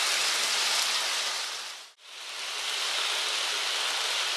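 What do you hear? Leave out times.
HO scale model diesel streamliners (Santa Fe F units and PAs) running together on a carpeted oval layout, giving a steady rushing hiss of metal wheels on rail and small motors.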